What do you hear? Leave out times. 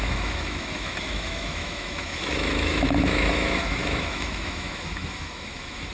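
Rental kart engine heard from the kart on a wet track, with a low rumble underneath.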